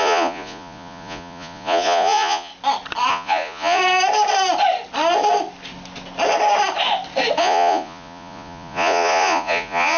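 Baby laughing hard in about five bursts of high-pitched giggles and squeals, with short pauses between.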